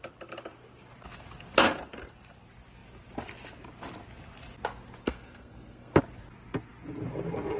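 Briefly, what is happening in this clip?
Marbles rolling and clattering down a wooden marble run, a dense stream of clicks and rattles.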